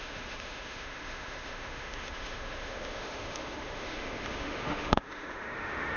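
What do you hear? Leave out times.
Steady wind rush and road noise from a bicycle ridden along a paved highway shoulder.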